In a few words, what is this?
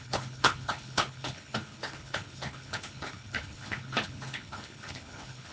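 dough slapping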